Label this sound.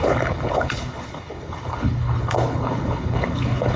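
cooking utensils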